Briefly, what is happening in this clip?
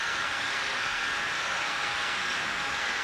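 Electric motor and pusher propeller of a Caipirinha 2 flying-wing drone in steady cruise, heard from the onboard camera: a steady whine of a few held tones over heavy wind rush.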